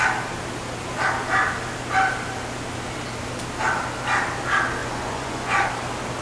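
A dog barking in short, separate barks, about eight of them at uneven intervals.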